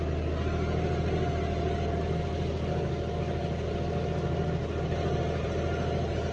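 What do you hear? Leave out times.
John Deere 5050D tractor's three-cylinder diesel engine, fitted with a modified fuel pump and turbo, running steadily under load while pulling a 20-disc hydraulic disc harrow through soil.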